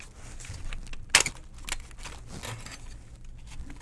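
Plastic housing of a 2004 Dodge Ram's integrated power module being pried and pulled apart by hand: a run of small plastic clicks and rattles, with one louder click about one and a half seconds in.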